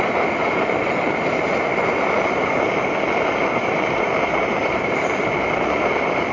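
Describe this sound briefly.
Primus MFS multi-fuel backpacking stove burning kerosene at full flame, its control valve wide open, giving a steady roar with a thin high whine running through it.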